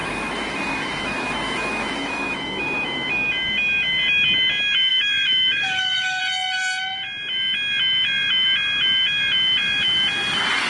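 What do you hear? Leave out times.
V/Line VLocity diesel multiple units running past a level crossing while the crossing bells ring in a steady repeating pattern.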